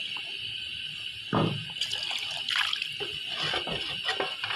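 Black chickpea curry bubbling and sizzling in a pot just after water was added, stirred with a wooden spoon; a few soft knocks of the spoon against the pot, the clearest about one and a half seconds in.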